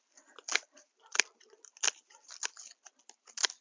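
Dry, dead stalks of Autumn Joy sedum snapping off at the base as they are cleared: a string of short, crisp cracks, about one every half second to second.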